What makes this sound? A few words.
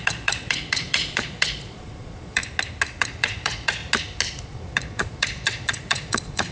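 knife carving wood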